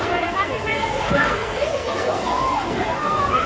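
Several people's voices talking and calling at once, overlapping and indistinct, with no clear words.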